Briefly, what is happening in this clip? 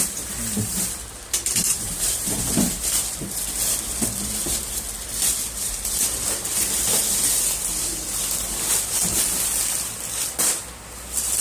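Fairly faint rustling and crinkling of plastic parcel packaging being handled, as irregular crackles with a few sharper clicks.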